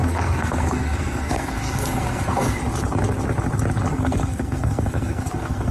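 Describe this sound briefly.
Mussels boiling in a stainless steel saucepan of water: steady bubbling with many small pops and crackles of foam over a low hum.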